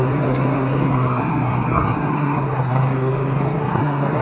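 Four-wheeler (ATV) engine running steadily while riding over grass.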